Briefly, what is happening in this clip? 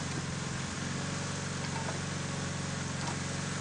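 Case/Ingersoll garden tractor engine running steadily at constant throttle while powering a 6018 hydraulic backhoe digging dirt.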